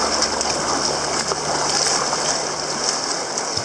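Choppy sea water rushing and splashing around a sea kayak's hull as it moves through foamy white water.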